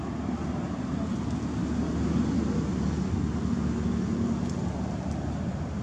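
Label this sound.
traffic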